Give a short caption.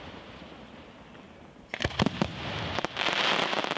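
Aerial firework shells bursting overhead with dense crackling. The first volley's crackle dies away.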